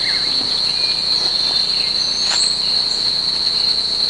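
Insects trilling steadily at one high pitch. A run of short, quick falling chirps dies out just after the start.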